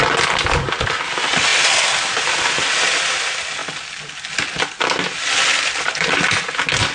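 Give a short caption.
Dry rolled oats poured from a plastic bag into a plastic tub on a kitchen scale.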